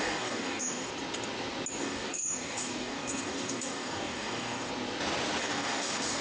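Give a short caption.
Hand hammer striking red-hot steel on an anvil in runs of quick blows, each strike leaving a metallic ring.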